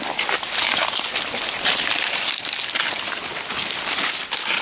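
Dry fallen leaves crunching and rustling in a dense run of small crackles.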